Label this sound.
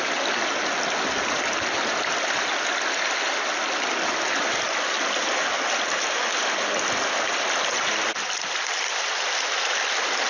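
river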